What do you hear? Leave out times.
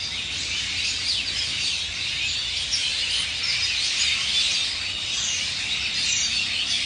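Outdoor ambience of many small birds chirping continuously, with a faint steady high tone and a low rumble underneath.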